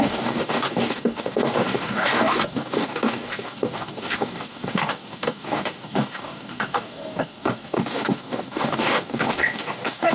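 A cardboard box being handled: it is shifted on a wooden floor and its flaps are bent and folded, giving irregular knocks, scrapes and cardboard rustling, with clothes rustling inside it.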